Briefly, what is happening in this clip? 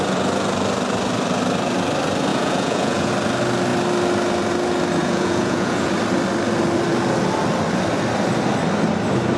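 Diesel engine of a modern farm tractor running steadily as the tractor drives slowly past.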